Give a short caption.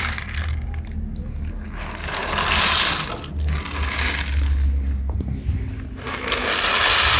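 Dry cat kibble poured from a plastic jug onto a plate and paving stones, rattling out in several short pours.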